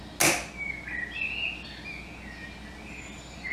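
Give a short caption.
Small birds chirping in short, twittering phrases.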